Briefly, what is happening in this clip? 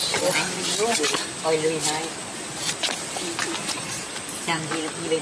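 Indistinct voices of people talking throughout, mixed with low wavering calls. A few sharp clicks.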